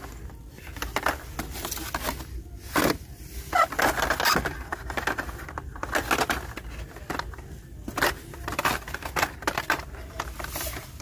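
Hot Wheels blister packs being flipped through on a store peg: plastic and card clacking and crinkling in irregular bursts, loudest from about three to four and a half seconds in.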